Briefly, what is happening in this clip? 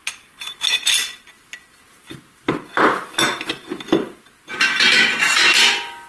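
Small steel parts clinking and knocking against each other and on a wooden bench as they are handled and fitted together, a string of sharp metallic taps, some briefly ringing.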